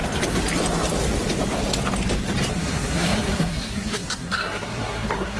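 Nissan Patrol's diesel engine labouring steadily under load as the 4x4 climbs a steep, rocky dirt slope in low-range gearing, with scattered knocks and crackles from loose stones under the tyres. The engine note eases about three and a half seconds in as the vehicle crests the top.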